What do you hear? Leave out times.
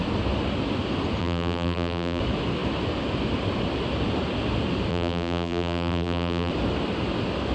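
Mountain stream running over rocks: a steady rushing of water.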